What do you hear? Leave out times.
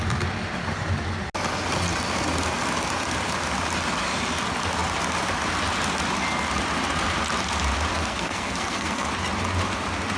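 Model trains running round a model railway layout, with a low motor hum and the rumble of wheels on the track.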